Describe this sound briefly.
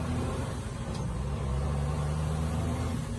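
Dump truck's diesel engine running under load, heard from inside the cab, its note climbing and dropping again and again as the truck is driven through the gears.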